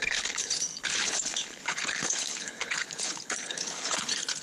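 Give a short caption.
A rake scraping and dragging through dump soil thick with rocks and broken glass, with many irregular small clinks and rattles.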